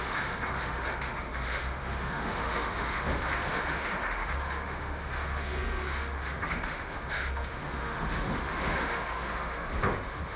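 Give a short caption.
Forklift engine running and working, its low rumble rising and easing as it moves and lifts, with occasional sharp knocks and clatters as pallets and forks meet the trailer bed.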